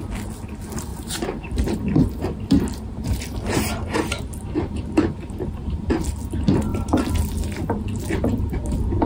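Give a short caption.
Fingers mixing cooked maize rice with fried kinema and dry meat on a metal plate: faint, scattered wet squishes and light clicks, with soft chewing.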